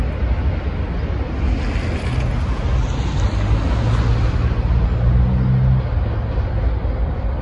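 Freight train's steady low rumble as it rolls away down the line, mixed with wind on the microphone. A low hum joins in from about two seconds in and fades near six seconds.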